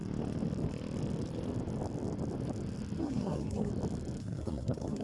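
Motorbike engine running steadily while riding along a street, with wind and road noise.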